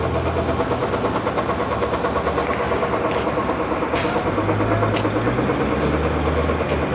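A heavy engine running at idle with a steady, rapid throb.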